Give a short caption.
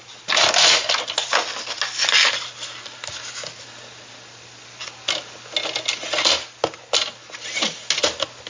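Patterned cardstock being handled and cut on a sliding paper trimmer: irregular rustles, slides and clicks of paper and tools on a cutting mat, over a faint steady low hum.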